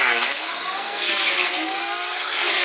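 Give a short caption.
Handheld electric planer shaving a wooden door.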